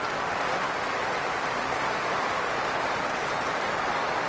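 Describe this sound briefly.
Heavy rain falling steadily, a loud even hiss of rain on the ground and on the tarpaulin shelter.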